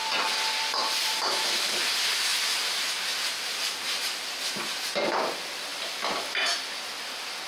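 Curry glass noodles and cabbage sizzling in an iron wok as they are stir-fried, a steady hiss broken by sharp metal knocks and scrapes of the ladle against the wok, the loudest between four and a half and six and a half seconds in.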